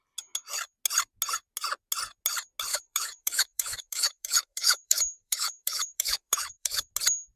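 A hatchet blade being sharpened by hand, about three or four quick metal-on-metal scraping strokes a second, many ending with a thin high ring. The strokes stop about a second before the end.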